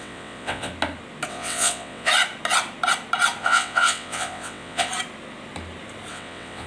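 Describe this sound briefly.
Metal spoon scraping and clinking against a pot and rolling board as hot, sticky peanut-and-sugar chikki mixture is scraped out and spread flat.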